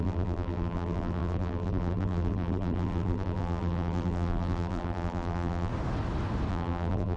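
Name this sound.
wind noise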